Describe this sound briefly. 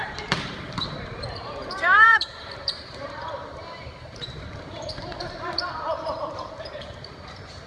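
Volleyball rally in an echoing gym: sharp ball hits.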